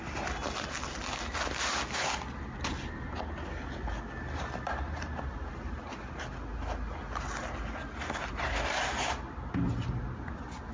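Hands handling a Nike Air VaporMax Flyknit sneaker: rustling and scraping of the knit upper and laces, with a few sharp clicks. A louder scraping rub and a soft thump come near the end, as the insole is pulled out of the shoe.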